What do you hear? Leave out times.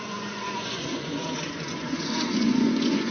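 Ryobi battery-electric zero-turn riding mower driving off: a steady electric-motor whine.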